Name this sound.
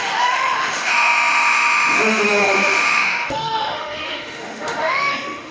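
buzzer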